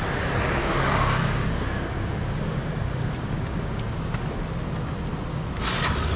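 Street traffic noise: a steady low rumble with a vehicle passing, swelling about half a second in, and a short hiss about five and a half seconds in.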